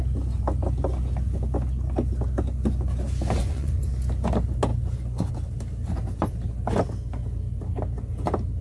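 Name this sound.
plastic parts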